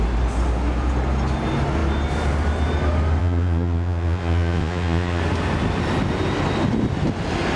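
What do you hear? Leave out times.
Hong Kong electric double-decker tram running along its tracks, heard from the upper deck: a steady rumble of steel wheels on rail and the running gear, with brief pitched whines now and then.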